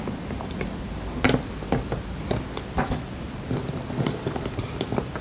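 Cardboard jigsaw puzzle pieces being shuffled and set down on a tabletop by hand: faint, irregular clicks and light rustling.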